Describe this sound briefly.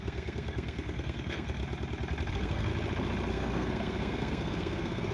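BCS three-wheel reaper binder's Greaves 10 HP engine running steadily under load while harvesting.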